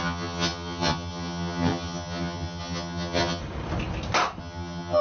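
Air-filled party balloons squeezed by a person lying down among them in a closet, rubbing and bumping against each other and the walls: scattered squeaks and soft knocks, the loudest a sharp knock about four seconds in.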